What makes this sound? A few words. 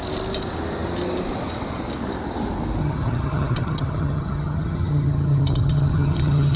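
bicycle ride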